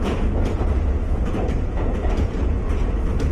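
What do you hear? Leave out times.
Inside a 1964-built former Tokyu 7000-series electric motor car running along the line: a steady low rumble of wheels on rail, with sharp clicks now and then at uneven spacing.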